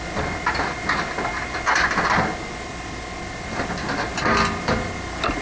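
Rear side panel of a PC tower case being worked loose and slid off: scattered clicks and light knocks of the panel against the case frame, the loudest a little under four and a half seconds in.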